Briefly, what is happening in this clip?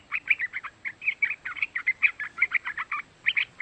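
Young yellow-vented bulbul singing.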